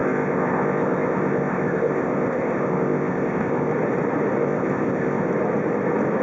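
Steady cabin noise of an Airbus A320 in flight, heard from a window seat over the wing: engine hum mixed with rushing air.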